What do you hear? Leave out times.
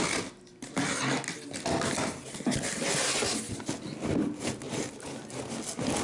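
Cardboard case and sealed trading-card boxes being handled: irregular scraping and rustling of cardboard.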